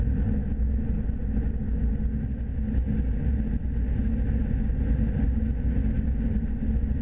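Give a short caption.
John Deere S680 combine running steadily while harvesting corn, heard from inside the cab: a constant low drone of the engine and threshing machinery.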